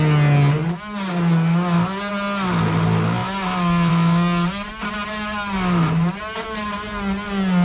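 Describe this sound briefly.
Handheld electric power tool running as it cuts.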